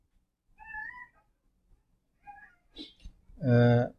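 Two faint, short meows from a cat, about a second in and again at about two and a half seconds, the first rising slightly in pitch. A man's voice begins near the end, louder than the meows.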